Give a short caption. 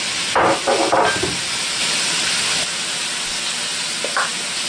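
Pieces of meat sizzling in a frying pan, stirred with a plastic spatula that scrapes and knocks against the pan now and then.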